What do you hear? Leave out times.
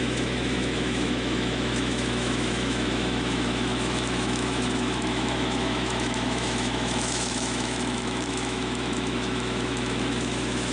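Compact diesel tractor's engine running steadily as it drives with a front-loader bucket full of gravel.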